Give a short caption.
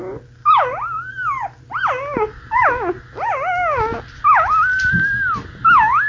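Newborn Border Collie puppy crying in a string of high squealing whines, each one swooping down and back up in pitch, about eight to ten in a row.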